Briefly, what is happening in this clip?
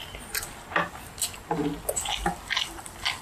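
Close-miked chewing and wet mouth smacks of someone eating rice mixed with paneer masala by hand, an irregular run of sharp clicks and short squelches.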